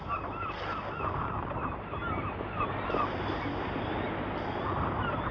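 Waves washing on a shore, with birds calling in quick runs of short, arched cries, first a rapid string and then a few more a few seconds later.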